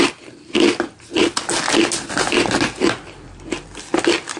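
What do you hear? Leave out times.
A person chewing a mouthful of Catalina Crunch Traditional Crunch Mix (pretzels, nuts and cereal pieces).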